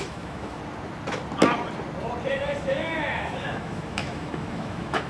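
A voice calling out across a ball field between pitches, heard over steady open-air background noise. A few sharp knocks come at scattered moments, the loudest about one and a half seconds in.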